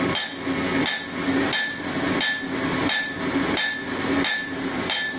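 A 2-pound blacksmith's hammer striking the bare face of an anvil in a slow, even rhythm: eight strikes about two-thirds of a second apart, each with a short bright ring.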